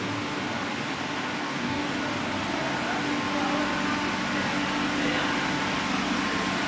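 Machinery of an HDPE pipe extrusion line running: a steady hum with a few constant tones over an even rushing noise.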